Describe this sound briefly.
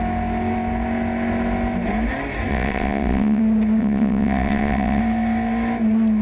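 Mazda hillclimb race car's engine heard onboard, pulling hard up the course. Its note rises and falls through the corners, broken by several quick gear changes, over steady road and wind noise.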